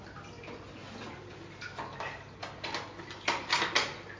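Light knocks, clicks and rustling of packaging being handled in a cardboard box, with a cluster of sharper clicks in the last second and a half.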